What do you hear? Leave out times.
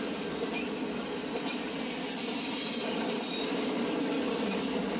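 Double-stack container well cars of a freight train rushing past, a loud steady rumble of steel wheels on rail, with brief high wheel squeals now and then.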